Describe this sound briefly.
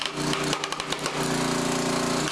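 10 HP Briggs and Stratton engine running a hydraulic log splitter, its note shifting in pitch several times as the splitter works.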